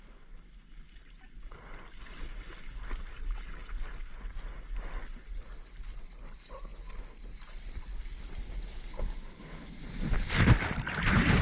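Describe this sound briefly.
Seawater sloshing and gurgling around a mouth-mounted action camera at the waterline in shorebreak whitewater.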